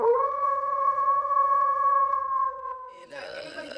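A person's voice holding one long, high sung note for about three seconds, steady in pitch and sagging slightly as it ends. Voices talking follow near the end.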